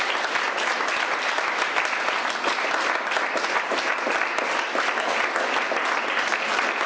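Loud, dense applause from a theatre audience.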